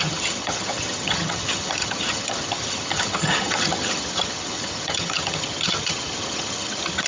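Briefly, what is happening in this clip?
Small irregular clicks and taps of a hex driver turning screws down into the chassis of a Traxxas Rustler 4x4 RC truck, metal tool on screw heads and parts.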